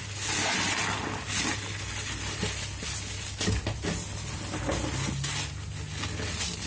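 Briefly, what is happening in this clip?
Soapy foam sponges cut from mattress foam, squeezed over and over by rubber-gloved hands in a sink.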